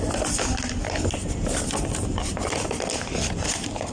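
A sheet of coloured paper rustling and crinkling as hands fold and press it into pleats, a run of short, irregular crackles.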